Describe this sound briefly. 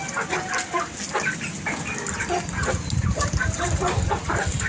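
Rhode Island White × Rhode Island Red hens clucking softly while pecking at scattered grain on gravel, with many quick ticks of beaks on the ground.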